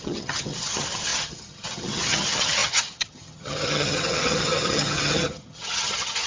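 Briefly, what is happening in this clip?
Scraping, rubbing noises on a floor from a child crawling on hands and knees.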